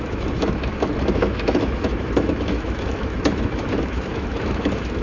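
Land Rover Defender 90 driving down a rough gravel track, heard from inside the vehicle: a steady low engine and road rumble with stones crackling and popping under the tyres.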